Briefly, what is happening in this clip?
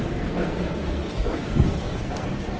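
Pedestrian street ambience with passers-by talking.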